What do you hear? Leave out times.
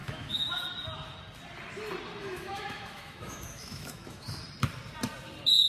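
Basketball game in a gym: crowd and player voices with a ball bouncing on the hardwood, echoing in the hall.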